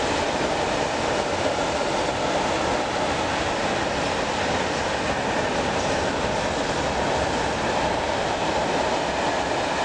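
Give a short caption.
Diesel-hauled freight train passing close: the locomotive goes by and a long string of open freight wagons follows, wheels clattering over the rails.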